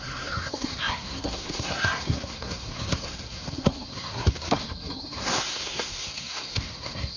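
Loose soil being dug and scraped away around a young bamboo shoot: scattered soft knocks, scuffs and crumbling earth as a foot in a plastic sandal pushes the dirt aside. A short falling whistle sounds right at the start.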